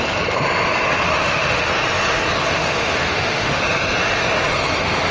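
Hot air rework station handpiece blowing steadily, an even hiss of air with a faint high whine, heating the glue under a touch screen so it can be lifted.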